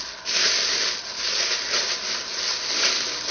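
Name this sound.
plastic bag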